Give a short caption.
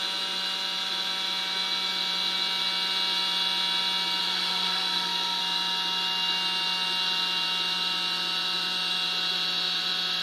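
JETPOL GTM100 micro turbojet shutting down.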